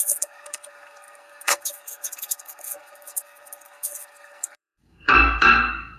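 A spatula stirring and scraping a dry flour mixture in a pot, with a sharp knock about one and a half seconds in and two heavier knocks followed by a brief scrape near the end.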